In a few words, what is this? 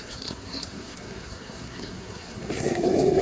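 boiling broth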